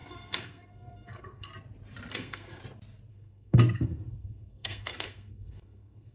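Alligator clips and a bent-wire electrode being handled over a glass dish of electrolysis solution: small metallic clicks and rattles, with one sharp knock about three and a half seconds in.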